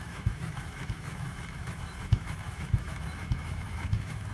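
Hand-crank spiralizer turning a zucchini into spirals, with a short dull knock every half second or so as the crank goes round.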